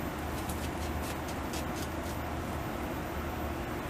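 Beaver gnawing at the trunk of a narrow tree, an irregular run of short sharp clicks several times a second, over a steady low background rumble.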